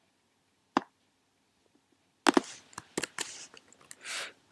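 A few faint, sharp clicks of a computer mouse: one about a second in, a quick cluster in the middle and another near the end, followed by a short soft rustle.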